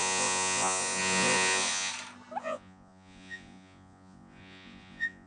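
Metal lathe running with a steady whine of several tones, switched off about one and a half seconds in and running down to quiet. A few light clicks follow as a micrometer is set on the turned workpiece.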